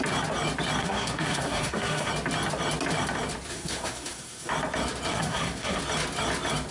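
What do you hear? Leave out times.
Hand-operated bat-rolling machine pressing and turning a Victus NOX hybrid baseball bat between its rollers during a heat roll to break the bat in.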